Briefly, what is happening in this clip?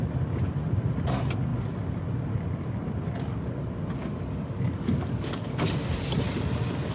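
A car heard from inside its cabin, running and rolling slowly.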